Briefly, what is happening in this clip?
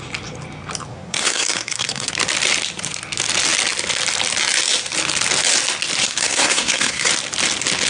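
Plastic bread wrapper crinkling and rustling as a packaged bun is handled and unwrapped.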